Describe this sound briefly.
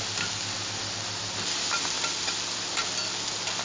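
Shredded vegetables and sausage sizzling on a hot round iron griddle as two metal scrapers toss them, with scraping and sharp clicking taps of the blades on the iron.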